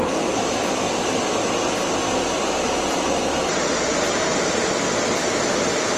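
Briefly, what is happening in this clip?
Primus Micron Trail Stove's canister-gas burner running at full flame: a steady hiss under a kettle of water nearing the boil.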